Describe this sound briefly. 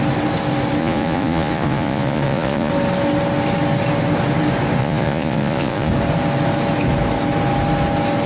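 A steady droning hum with several held tones that shift pitch now and then, with forks and spoons clinking lightly on plates from time to time.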